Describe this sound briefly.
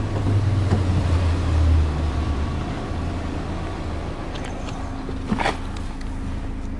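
Subaru Legacy 2.0GT's EJ20 turbocharged flat-four engine idling at about 1,000 rpm.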